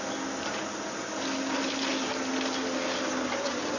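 Volvo EC750E HR high-reach demolition excavator running steadily under load while its sorting grab tears into a wooden roof structure, the timbers cracking and splintering with a cluster of sharp snaps in the middle and another near the end.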